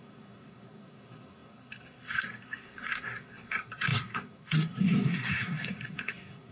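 Majorette toy bus handled and set down on a desk: a string of small clicks, two sharper knocks as it touches down, then a short scraping rumble as it is slid across the surface into place.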